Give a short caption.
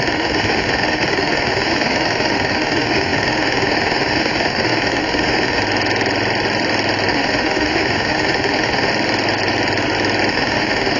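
Steady, unchanging mechanical running noise from the Amiga demo's sound output, even in level throughout.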